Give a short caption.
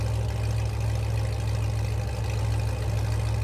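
Chevrolet Corvette's 6.2-litre V8 idling steadily through a loud exhaust, a deep, even note with no revving, echoing off the concrete of a parking garage.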